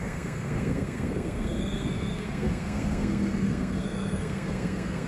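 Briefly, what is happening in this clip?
Night road traffic heard from a moving vehicle: a steady rumble of engines and tyres.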